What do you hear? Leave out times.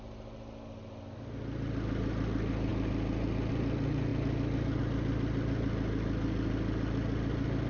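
Abarth's 1.4 T-Jet four-cylinder engine idling with the air conditioning running while A/C oil and refrigerant are charged into the low-pressure port.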